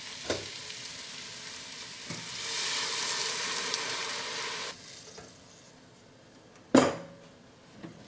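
Vegetables and chicken sizzling in butter in a stainless steel stockpot, then chicken stock poured in from a second pot: a louder rush of about two and a half seconds that stops suddenly, after which the pot is much quieter. About two seconds later comes a single sharp knock, the loudest sound.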